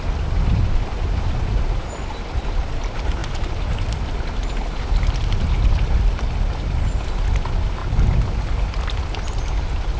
Sintra, gardens around Palácio da Pena - white swans
two white swans snorting and grunting. each making a different sound. splashing about a bit. they were rather perplexed by the presence of the recorder.